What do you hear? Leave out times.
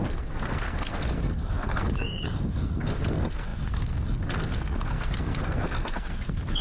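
Downhill mountain bike ridden fast down a rough dirt trail: wind rushing over the camera's microphone, with constant rattling and clattering of the bike over bumps and four short high squeaks.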